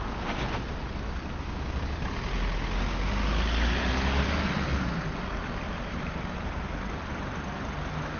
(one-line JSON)
{"title": "Eggenberg, Graz, Österreich - Street at Night", "date": "2015-12-16 18:09:00", "description": "street at night", "latitude": "47.07", "longitude": "15.41", "altitude": "367", "timezone": "Europe/Vienna"}